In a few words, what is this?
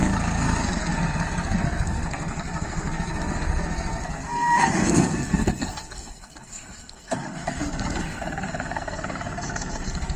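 tractor engine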